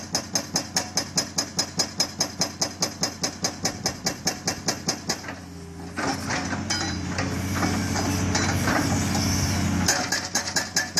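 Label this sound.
hydraulic breaker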